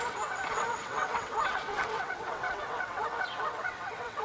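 A flock of waterfowl calling on a lake: many short, overlapping honking calls, one after another, with a thin high whistle during the first second and a half.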